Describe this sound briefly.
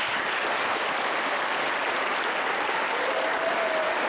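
Audience applauding.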